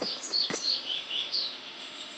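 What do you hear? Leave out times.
Small birds singing and chirping over the steady rush of a woodland stream. The background changes abruptly several times as separate outdoor recordings follow one another.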